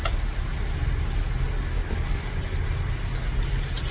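A steady low rumble of background noise with no speech.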